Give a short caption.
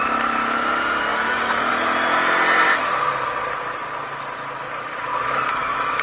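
Off-road vehicle engine running under load and revving, its pitch climbing and falling as the throttle is worked.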